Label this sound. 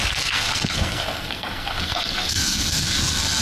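sizzling oil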